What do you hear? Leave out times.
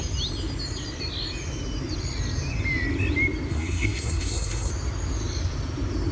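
Small birds chirping and calling in quick, repeated phrases over a low rumble.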